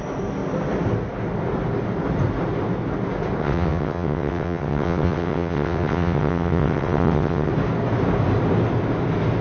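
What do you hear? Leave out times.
Running sound inside a Keio 8000 series electric train car with Hitachi SiC traction equipment, heard in motion.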